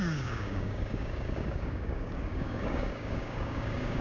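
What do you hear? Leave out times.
Honda Transalp 700's V-twin engine under way, heard from the rider's seat over steady wind and road noise.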